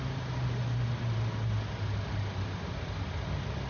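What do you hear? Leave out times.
Cockpit noise of a Dornier 328Jet rolling on the runway after landing: the steady rumble of its twin turbofans and wheels.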